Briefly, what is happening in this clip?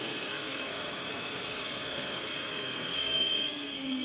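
Portable table saw running as a long wooden board is fed through the blade, a loud steady whine.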